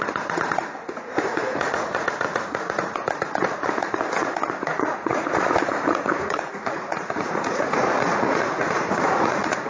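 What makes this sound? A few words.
paintball marker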